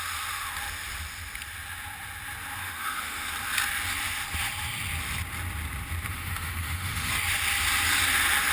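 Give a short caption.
Wind rushing and buffeting over the camera's microphone from the fast airflow of a speedgliding flight: a loud, deep rumble with hiss on top.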